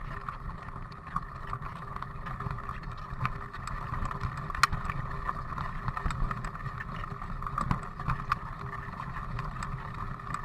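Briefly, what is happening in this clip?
Mountain bike rolling up a loose gravel climb: a steady rumble of tyres on stones, with scattered clicks and rattles from the bike, heard through a bike-mounted camera.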